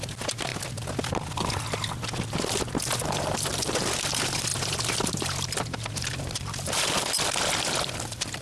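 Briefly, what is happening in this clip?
Metal clinks, clicks and knocks from hands and tools working a commercial flushometer toilet valve, over a steady low hum.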